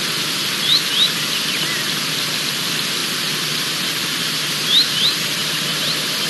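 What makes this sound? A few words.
bird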